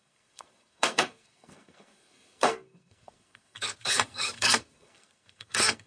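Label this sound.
cordless drill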